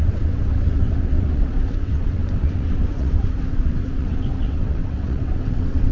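Steady low rumble of outdoor urban background noise with a constant low hum running under it.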